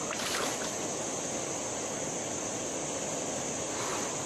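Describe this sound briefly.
Hooked hampala barb splashing at the water's surface by the bank.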